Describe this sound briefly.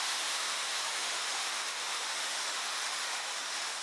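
Long strings of red firecrackers burning along the pavement.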